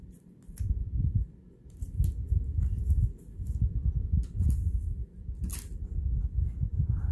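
Adhesive tape pulled from a roll and torn off, with hands handling the embroidery hoop and fabric: about half a dozen short, sharp crackles and rustles over a low rumble of handling.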